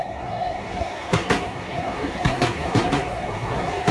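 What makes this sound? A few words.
train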